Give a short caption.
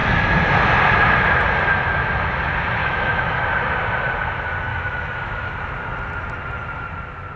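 Jet airliner engines.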